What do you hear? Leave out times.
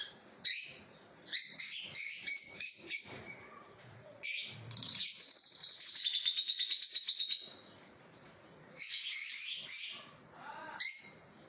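Caged rosy-faced (peach-faced) lovebirds calling.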